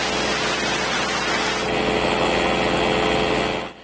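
Paramotor engine and propeller running steadily in flight: a constant droning engine note under a broad rushing hiss. It cuts off abruptly just before the end.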